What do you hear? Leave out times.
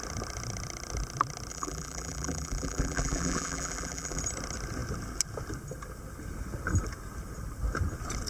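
Small dive boat's engine running steadily under wind and choppy water, with water splashing as divers stride off the side into the sea and several sharp knocks against the boat.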